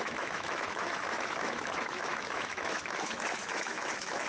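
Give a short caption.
Spectators applauding: dense, steady clapping from many hands.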